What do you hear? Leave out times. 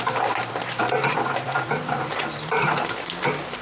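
LG F1222TD direct-drive washing machine tumbling a rinse load slowly.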